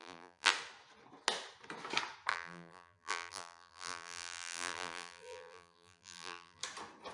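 Scattered sharp plastic clicks and snaps with short bursts of rustling, from handling a new windshield wiper blade and its plastic packaging near the wiper arm.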